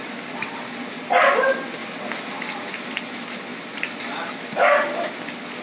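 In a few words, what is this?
dog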